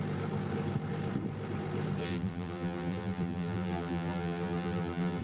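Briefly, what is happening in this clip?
Outboard motor idling steadily under the boat's hull, with scattered light clicks and knocks on top.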